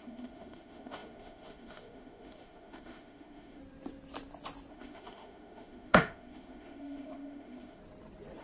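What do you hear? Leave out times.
Close-up chewing of fried instant noodles (Indomie Mie Goreng), with wet mouth clicks and crackles scattered throughout.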